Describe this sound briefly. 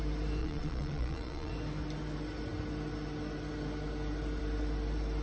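The Twin Otter's two Pratt & Whitney PT6A turboprop engines running steadily, heard inside the cockpit: a deep rumble under a steady, even propeller drone.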